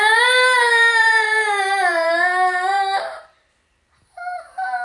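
A young girl singing one long, drawn-out note whose pitch wavers up and down for about three seconds before it breaks off. About a second later come a few shorter sung notes.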